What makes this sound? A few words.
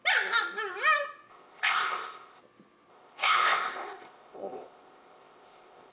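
dog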